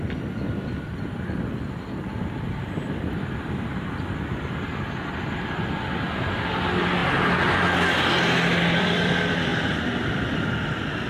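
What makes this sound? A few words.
motor vehicle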